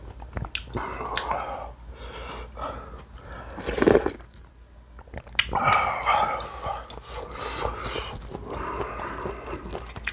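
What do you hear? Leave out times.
Eating sounds.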